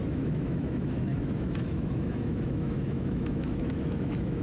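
Steady cabin noise inside an Airbus A320-214 at a window seat: a constant low rush of engine and airflow with a faint steady hum above it.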